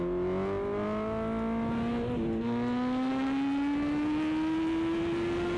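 Kawasaki sport motorcycle engine pulling under acceleration, its note climbing steadily. It breaks off briefly and drops a little about two and a half seconds in as the rider shifts up a gear, then climbs again.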